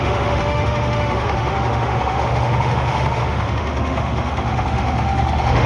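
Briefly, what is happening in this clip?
Hino truck's diesel engine running steadily at low speed.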